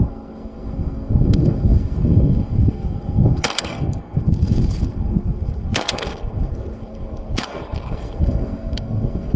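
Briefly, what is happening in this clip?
A jon boat's motor running with a steady drone as the boat pushes through brush.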